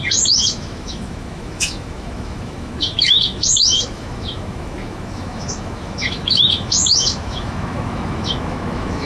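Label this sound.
bird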